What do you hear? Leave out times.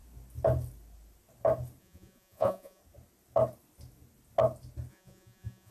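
Kitchen knife chopping slices of Spam into cubes on a wooden cutting board.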